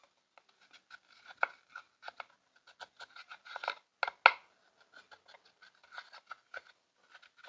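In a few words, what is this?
eyeshadow palette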